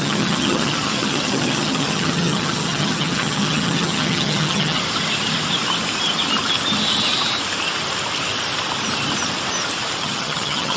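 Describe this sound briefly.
Steady rushing of running water, like a stream, with faint bird chirps now and then.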